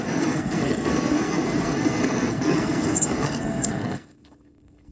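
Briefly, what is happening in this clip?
Milling machine cutting into a metal workpiece with an end mill.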